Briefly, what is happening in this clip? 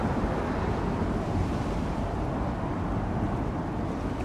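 Steady wash of waves at a rocky shoreline with wind rumbling on the microphone.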